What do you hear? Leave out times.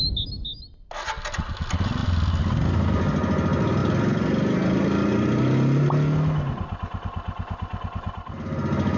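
Motorcycle engine accelerating, its pitch rising in repeated sweeps.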